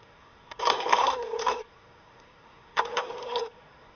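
Two quick bursts of typing on a computer keyboard: a run of rapid key clicks lasting about a second, starting just under a second in, then a shorter run near the end.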